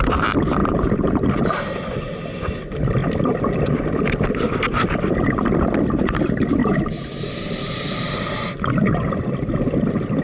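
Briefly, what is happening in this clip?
Scuba breathing through a regulator underwater.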